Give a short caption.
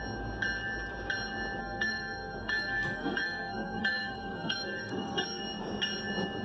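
Ontario Northland diesel locomotive pulling into a station.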